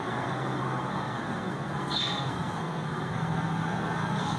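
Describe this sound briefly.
Steady street traffic noise.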